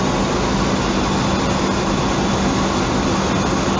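Steady rush of air-conditioning airflow with a low, even hum in the cockpit of an Embraer 175 whose cabin is pressurized on the ground.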